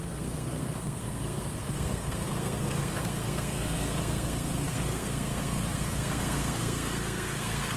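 Small motor-scooter engines running steadily as several scooters ride slowly past one after another on a muddy dirt track.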